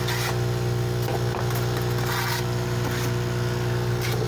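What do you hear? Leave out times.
Steady electric hum and buzz of the air pump driving a homemade froth flotation cell.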